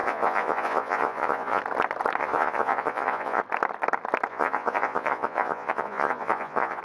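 Large crowd applauding, with dense, continuous clapping that eases a little in the last few seconds.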